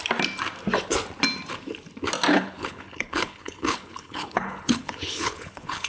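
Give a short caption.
Close-miked eating sounds of people eating boiled ginseng chicken: a dense run of wet chewing and lip smacks, tender chicken being pulled apart by hand, and clinks of chopsticks and spoons against ceramic bowls.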